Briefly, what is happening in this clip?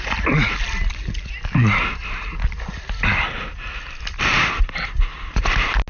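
Swimming pool water splashing and sloshing close by, in irregular bursts.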